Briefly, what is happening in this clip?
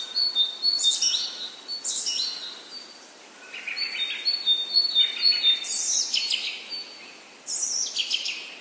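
Birds chirping and singing, short high calls following one another closely.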